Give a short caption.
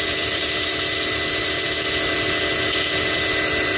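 Wood lathe running with a steady motor whine while sandpaper is held against the spinning wooden vase, making a steady hissing rasp that lets up briefly a few times.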